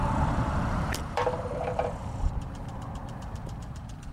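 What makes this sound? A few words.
slingshot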